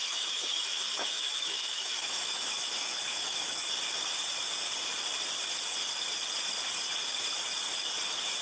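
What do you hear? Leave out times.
Steady chorus of night insects such as crickets, a continuous high buzzing hiss.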